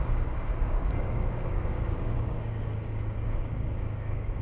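Honda ADV160 scooter being ridden, its single-cylinder engine running steadily under a dense, even low rumble of wind and road noise on the microphone.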